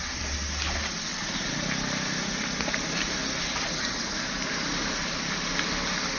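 Diesel engine of a loaded light truck running steadily at low speed as it crawls along a muddy dirt track, with a few faint ticks over the low rumble.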